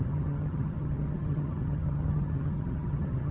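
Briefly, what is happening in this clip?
Steady road and engine noise of a moving car, an even low rumble with no thunder.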